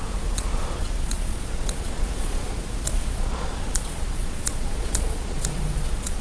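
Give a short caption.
Small curved fly-tying scissors snipping spun deer hair to shape a muddler head.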